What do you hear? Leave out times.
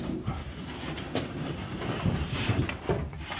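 Scattered knocks and scrapes from a steel fuel tank being lowered on a jack under a car, over a steady low hum.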